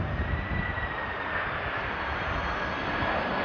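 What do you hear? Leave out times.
Boeing 767-300ER airliner's jet engines on final approach: a steady rumble with faint whining tones that bend gently up and down in pitch, growing louder as the jet passes close and easing a little as it flies on to touchdown.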